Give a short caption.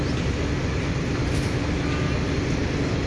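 Steady low rumble of a ship's diesel engine running, with a constant hum and no change in speed.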